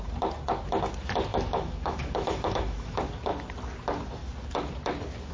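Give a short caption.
Chalk writing on a blackboard.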